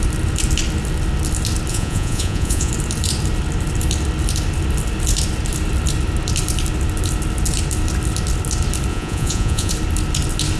Soundscapes > Urban
Roof Dripping in a City Alley
Recording of roofs dripping in a city alley with machine background. Equipment: Pair Clippy Omni Mics Zoom F3 Recorder
Roof, Dripping, Rain, sounddesign, City, Gutter, Urban, FieldRecording, Ambient, Water, Soundscape, Environment, Alley